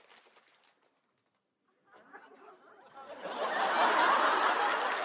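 Studio audience laughing and applauding. The noise fades away, there is about a second of silence, then it swells up loud again about two seconds in.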